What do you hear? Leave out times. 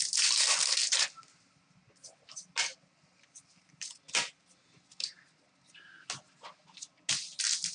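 Plastic shrink wrap being cut and torn off a trading-card box, and a foil card pack torn open and its wrapper crinkled. The sound comes in irregular bursts of crackling and rustling.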